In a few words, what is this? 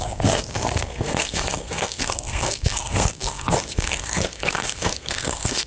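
chewing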